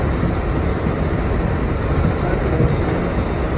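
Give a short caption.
Steady rumble of a passenger train running at speed, the wheels on the rails heard from inside the coach.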